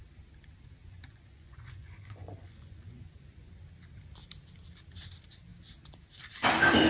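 Paper being handled: fingers pressing a glued die-cut cardstock fence onto a strip of green cardstock, with faint rustles and taps, then a louder rough rustle of card about a second before the end.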